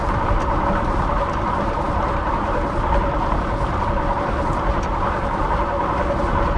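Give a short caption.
Steady wind rush and rolling noise from riding a fixed-gear bicycle, with a faint steady hum.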